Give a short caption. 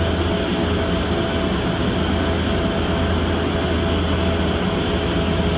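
Steady running noise inside the cable-hauled BART Oakland Airport connector car as it travels along its elevated guideway. It is a constant low rumble with two steady hums.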